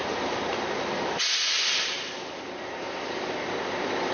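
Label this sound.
diesel locomotive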